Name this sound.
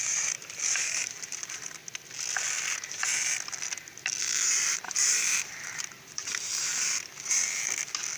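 noodle press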